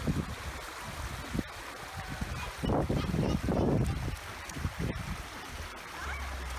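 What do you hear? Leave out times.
Small stream of river water running over a line of rocks, a steady babble.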